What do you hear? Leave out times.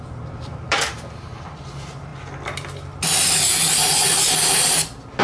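Small hand tools scraping and clicking on an ATV engine crankcase as the old base gasket is cleaned off.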